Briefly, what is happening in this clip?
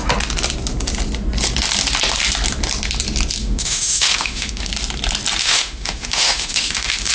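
Foil wrapper of a basketball trading-card pack crinkling loudly as it is torn open and pulled apart by hand.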